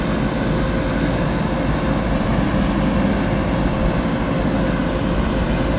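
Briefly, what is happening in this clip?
Steady background hum with a low rumble underneath and no speech.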